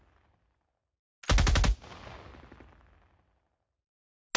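Assault rifle firing short fully automatic bursts: one burst of several rapid shots about one and a half seconds in, its echo fading over the next second or so, then another burst starting near the end.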